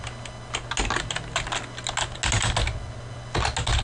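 Computer keyboard typing: faint, scattered single keystrokes, then quick runs of keys about two and a half seconds in and again near the end.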